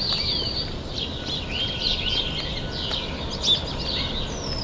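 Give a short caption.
Songbirds chirping and singing without a break, a dense chorus of short high calls and brief whistled notes, over a steady low background noise.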